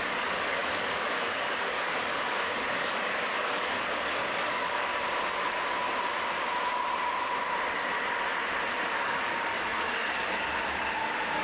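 Sapporo subway Type 9000 rubber-tyred train with Hitachi IGBT-VVVF control, running as it slows on the final approach to a station. There is a steady rolling noise under a thin inverter whine, and the whine's pitch dips slightly near the end.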